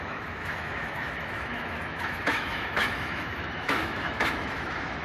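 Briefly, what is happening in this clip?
Freight train of tank wagons rolling past close by: a steady rumble of wheels on rail.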